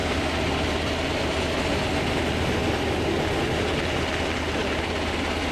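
UH-60J rescue helicopter hovering low overhead: the loud, steady noise of its rotors and twin turboshaft engines.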